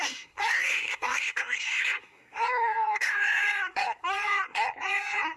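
A young infant laughing: a run of short, high-pitched squealing laughs, with breathy gasps about a second or two in.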